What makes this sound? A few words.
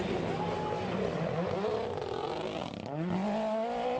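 rally car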